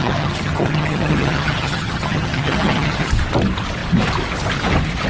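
Water washing along an outrigger canoe's hull, with the irregular splash of paddles catching the water on each stroke.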